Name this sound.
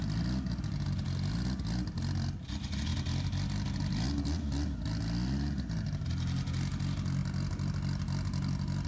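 car engine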